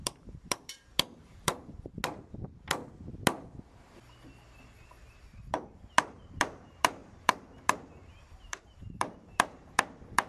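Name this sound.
hammer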